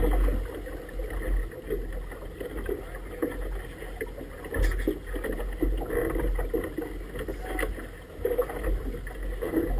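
Choppy water sloshing and splashing against a small inflatable boat's tube and a buoy held close alongside on a line, in short irregular slaps over a steady low rumble.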